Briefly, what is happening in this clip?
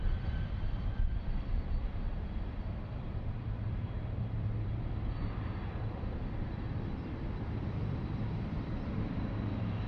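Boeing 767-300's twin jet engines running at taxi power: a steady rumble with a thin high whine.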